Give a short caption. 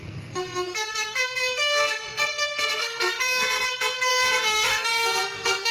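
Traffic and engine rumble.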